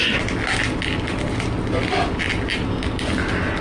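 Light, scattered clicks and taps of a small metal earring and its paper backing card being handled by fingers.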